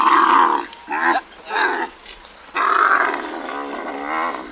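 Camel groaning loudly as it is made to kneel: a long groan, two short ones, then another long, wavering groan.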